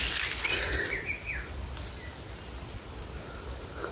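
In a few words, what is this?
insect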